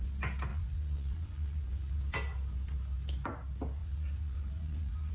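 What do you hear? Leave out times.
A few sharp clinks of chopsticks and a plate against a metal noodle bowl as peeled eggs are pushed into it, over a steady low hum.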